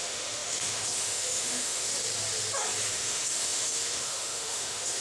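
Crab and brinjal pieces sizzling in spiced oil in a metal kadai while a steel spatula stirs them, with scattered clicks and scrapes of the spatula against the pan. A short sound falling in pitch stands out about two and a half seconds in.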